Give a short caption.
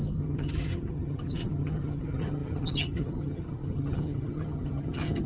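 A small enclosed vehicle moves slowly with a steady low rumble.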